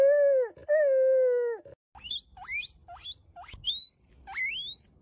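Two long, steady, whining animal calls, each about a second, then a run of short, sharply rising, high-pitched squeaks about two a second.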